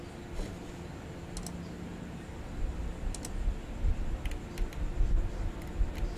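A handful of scattered computer mouse clicks, spread over several seconds, over a faint steady low background hum.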